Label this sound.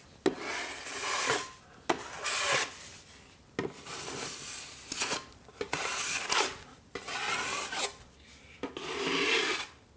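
drywall knife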